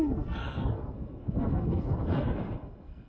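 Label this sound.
wind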